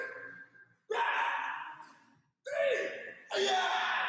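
Taekwondo kihap shouts from the students as they kick: four short, loud shouts about a second apart, each trailing off over about a second.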